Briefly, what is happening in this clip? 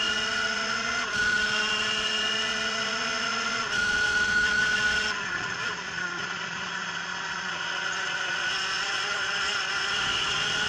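Two-stroke superkart engine at high revs, heard onboard. Its pitch climbs steadily and steps down sharply at each upshift, again and again.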